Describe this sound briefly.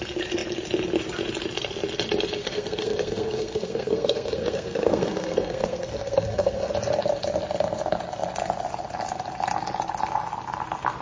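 Coffee poured in a steady stream into an insulated thermos flask.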